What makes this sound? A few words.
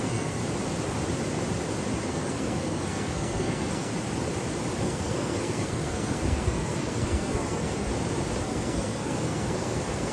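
waterfall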